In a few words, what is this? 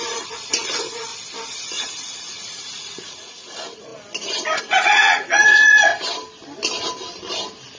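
rooster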